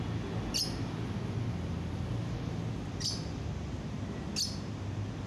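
Lovebird giving three short, high, shrill chirps, a second or two apart.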